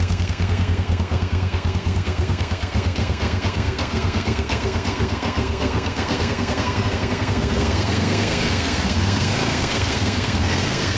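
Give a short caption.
Kawasaki KLE500's parallel-twin engine running at idle, a steady low exhaust note.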